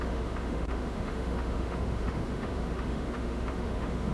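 A semi truck's indicator flasher ticking steadily, about three ticks a second, over the low steady hum of the idling diesel engine.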